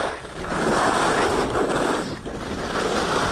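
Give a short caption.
Skis scraping over packed groomed snow at speed, with wind rushing on the chest-mounted action camera's microphone.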